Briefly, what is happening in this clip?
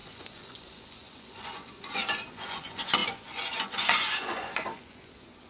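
Spatula scraping under a pancake in a hot frying pan, in several short scrapes, over a faint sizzle of the pan.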